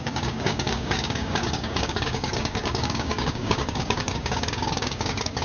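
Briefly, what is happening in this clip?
Chevrolet Malibu drag car's engine running loud and steady.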